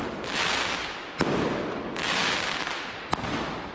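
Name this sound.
fireworks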